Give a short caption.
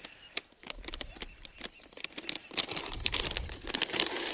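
Foil bait bag crinkling as it is handled and folded, with many small ticks of trout pellets pattering into a plastic bucket.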